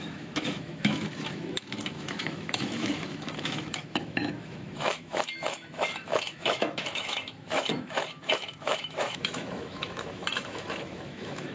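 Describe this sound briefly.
Metal spoon stirring and tossing crisp fried macaroni in a stainless steel pot: repeated clinks and scrapes of spoon on pot and the dry rattle of the crunchy pieces.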